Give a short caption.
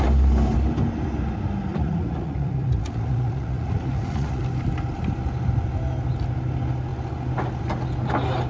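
Autocar ACX rear-loader garbage truck's diesel engine speeding up to a raised idle to drive the packer hydraulics.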